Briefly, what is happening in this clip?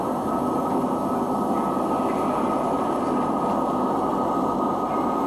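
A steady, dense rumbling noise drone with nothing above the midrange, unchanging throughout.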